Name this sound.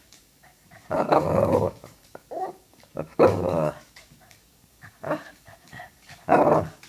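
dog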